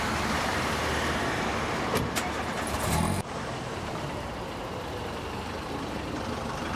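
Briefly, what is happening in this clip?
A car engine accelerating as the car pulls away.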